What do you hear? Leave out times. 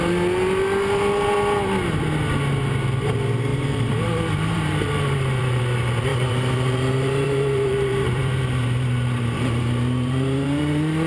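Motorcycle engine heard from on board the bike. Its pitch climbs as it accelerates, drops back sharply several times, and holds steady in between, under a constant rush of wind noise.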